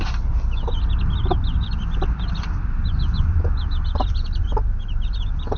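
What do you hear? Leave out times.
Domestic chicks peeping nonstop, a rapid string of short high falling cheeps, with occasional short clucks from the mother hen.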